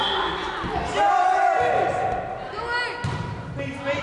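Voices calling and shouting in an echoing school gymnasium, loudest about a second in, with a ball bouncing on the hardwood floor.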